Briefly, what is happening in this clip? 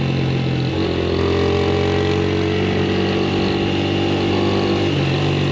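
Honda CG 160 Start's single-cylinder four-stroke engine running while the motorcycle is ridden.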